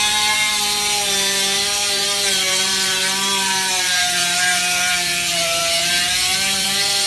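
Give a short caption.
Pneumatic cut-off tool with a small abrasive disc whining as it cuts through a car's front fender, its pitch wavering as the load changes.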